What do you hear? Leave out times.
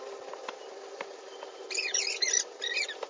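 Rustling of cloth and soft thumps and taps as pillows, cushions and quilts are handled and stacked while a bed is made, in short irregular bursts.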